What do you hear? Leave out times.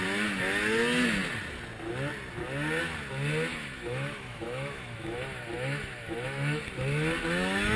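Arctic Cat Turbo snowmobile engine revving up and down over and over as the throttle is worked.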